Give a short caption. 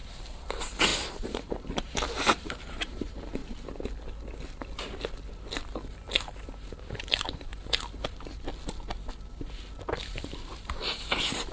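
A small utensil cutting and scraping through a soft cream-filled crepe roll in a foam tray.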